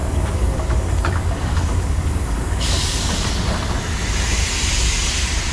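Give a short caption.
Steam locomotive venting steam.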